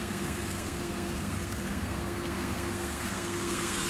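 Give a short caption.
Claas Lexion 760 TT combine harvester running steadily under load while harvesting maize with its nine-row Geringhoff corn header.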